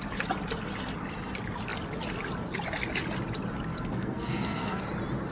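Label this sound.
water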